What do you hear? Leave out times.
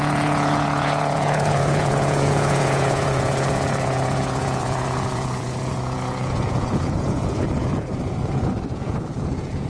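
RotorWay Exec 162F helicopter, its rotor and flat-four engine running in flight.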